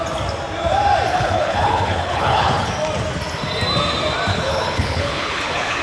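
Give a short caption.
A basketball bouncing on a hardwood gym floor during play, with the chatter of players and spectators echoing through a large indoor hall.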